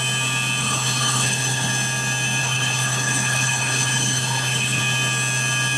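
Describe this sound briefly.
CNC milling machine's spindle running as an end mill cuts a 6061 aluminium bracket under flood coolant: a steady machining whine with several constant high pitches over a low hum.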